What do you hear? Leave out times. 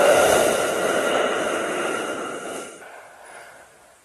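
A person breathing deeply and audibly: three slow breaths.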